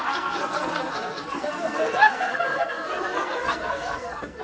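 Audience laughing at a joke, the laughter slowly dying down near the end.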